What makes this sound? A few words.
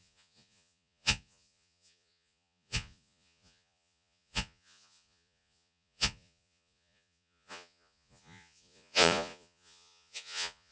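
pickaxe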